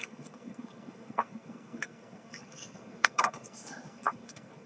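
Pages of a photo book being turned and handled by hand: irregular light paper clicks and rustles, about eight sharp ones spread unevenly.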